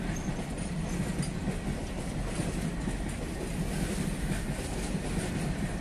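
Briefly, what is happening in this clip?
Long freight train of covered goods wagons rolling past close by: a steady rumble with wheels clattering over the rail joints.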